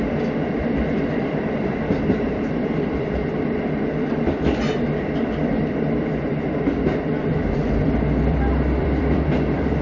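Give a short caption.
KiHa 54 diesel railcar running along the line, heard from inside its cab: a steady rumble of wheels on the rails under a low engine drone.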